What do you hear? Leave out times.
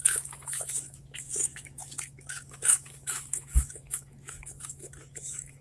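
Close-up crunching and chewing of crunchy puffed hot chips: irregular sharp crunches from bites, with quieter chewing between them.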